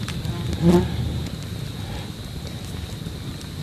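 A fly buzzing briefly past the microphone about a second in, against soft small clicks from toppings being handled in the pan.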